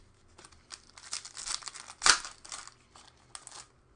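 A hockey card pack's foil wrapper crinkling as it is torn open by hand, with one sharp, loud tear a little past halfway through.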